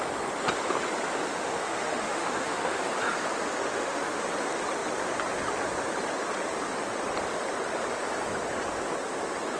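Steady rush of a fast, shallow river running over rocks and through a riffle.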